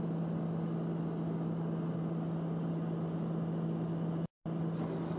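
Steady drone of a small plane's engine and propeller heard inside the cabin, one low hum over a wash of noise. The sound cuts out for a moment near the end.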